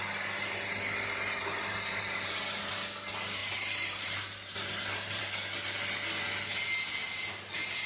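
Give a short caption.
Vibratory bowl feeder running with a steady low hum, small metal parts rattling as they travel round the bowl.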